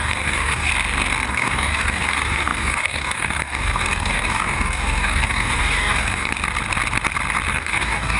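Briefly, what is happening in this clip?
Quad bike engine running steadily under way, heard from on board, mixed with a loud even wind noise on the microphone.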